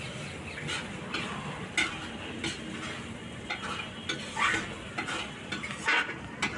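A metal spoon stirring and scraping through paneer curry in a metal wok, with irregular scrapes and clinks against the pan about every second or so, over a steady sizzle of the gravy cooking on a wood fire.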